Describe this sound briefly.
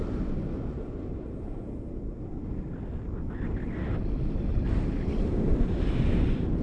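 Airflow of a paraglider in flight buffeting an action camera's microphone.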